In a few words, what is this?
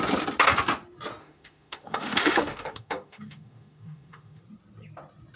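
leaf rustling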